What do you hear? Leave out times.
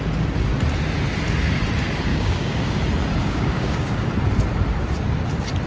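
Steady snowstorm street noise.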